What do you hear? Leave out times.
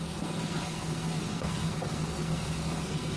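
Chicken pieces and onions frying and sizzling in a pan as they are stirred with a wooden spatula.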